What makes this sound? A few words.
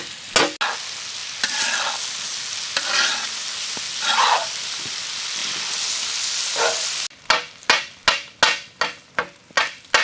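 spatula on tawa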